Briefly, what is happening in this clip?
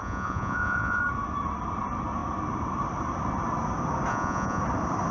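Breda light rail train rolling past on curved track, its wheels squealing in a steady high tone over a low rumble that grows louder as it nears.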